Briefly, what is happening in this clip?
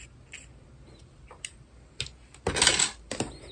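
Irregular small metallic clicks and taps from handling the upper assembly of an Action Army AAP-01 airsoft pistol and working on it with a hex key.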